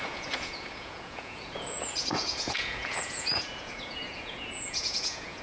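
Songbirds singing short, repeated high chirping phrases, with a few sharp clicks or taps around the middle, the loudest about halfway through.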